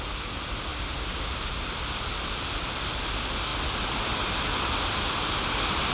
Beermannstr., Alt-Treptow, Berlin - wind in birches, night ambience
night ambience at Beermanstr., wind in birch trees.
(Sony PCM D50, DPA4060)